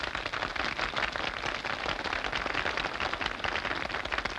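Studio audience applauding steadily: a dense patter of many hands clapping.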